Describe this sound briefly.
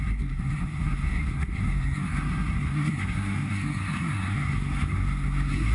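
Arctic Cat snowmobile engine running under way.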